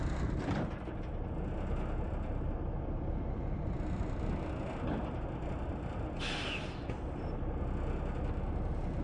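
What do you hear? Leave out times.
A 1964 Kenworth self-loading log truck's diesel engine running steadily as the truck backs up to its trailer.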